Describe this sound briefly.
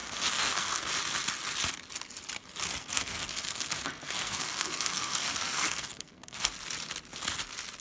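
Thin plastic carrier bag and aluminium foil wrapper crinkling as they are opened by hand.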